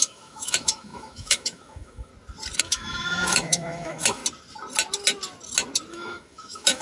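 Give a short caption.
Hand shears snipping through a sheep's fleece.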